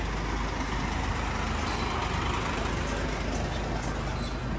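Passenger van idling at the kerb: a steady low engine hum under a constant hiss.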